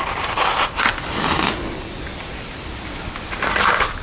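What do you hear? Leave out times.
Close-up handling of a small cardboard matchbox sliding open.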